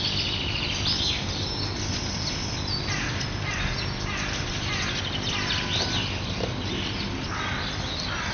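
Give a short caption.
Small songbirds chirping and trilling over a steady outdoor background hiss.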